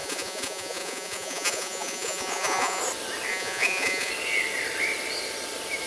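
Woodland ambience: wild birds calling and singing, busiest in the middle stretch, over a steady hiss with a faint constant whine.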